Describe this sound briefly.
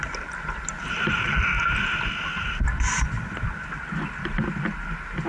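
Underwater sound picked up by a diver's camera.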